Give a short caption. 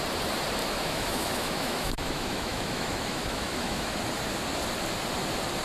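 Steady rush of flowing stream water.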